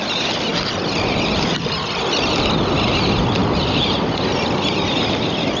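Steady noise of breaking surf and wind on an open beach, with one sharp click about one and a half seconds in.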